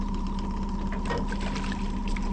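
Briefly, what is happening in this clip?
Boat's outboard motor running steadily at slow trolling speed, a constant even hum, with water lapping and trickling at the hull.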